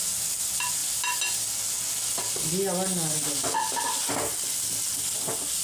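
Boiled green jackfruit pieces sizzling in hot mustard oil and spice paste in a kadai, with a steady frying hiss. A metal spatula, and at first the plate, clink sharply against the pan several times as the pieces are stirred.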